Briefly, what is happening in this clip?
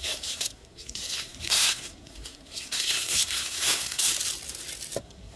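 Paper packaging on a subscription box being torn open and crinkled by hand: irregular spurts of rustling with a few sharper rips.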